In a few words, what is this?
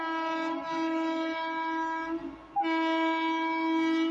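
train horn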